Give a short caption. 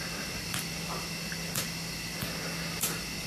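Fingertip flicks striking the head of a wooden match coated with toy cap-gun cap powder.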